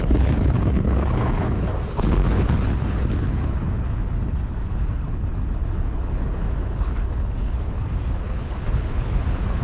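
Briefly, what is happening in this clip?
Continuous deep rumble of the concrete cooling towers collapsing after their implosion.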